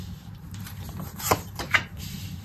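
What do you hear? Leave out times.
A tarot deck being shuffled by hand and cards laid down one at a time on a cloth-covered table: soft sliding and riffling with irregular sharp card snaps and taps.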